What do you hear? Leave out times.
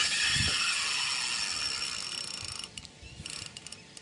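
Spinning reel on a feeder rod ratcheting while a large carp is played.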